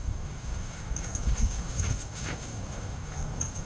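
Small dogs playing, with a short whine from one of them about two and a half seconds in, over scattered light clicks and rustles.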